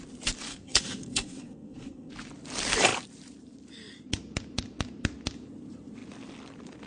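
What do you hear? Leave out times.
Dry scraping and thudding of hands digging in parched sand.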